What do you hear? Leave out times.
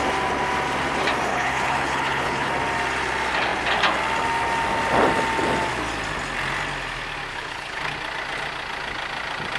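John Deere 970 compact tractor's three-cylinder diesel engine running steadily.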